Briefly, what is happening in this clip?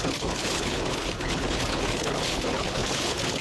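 Hail and rain pelting the roof and windshield of a moving car, heard from inside the cabin: a dense, steady patter of countless small hits.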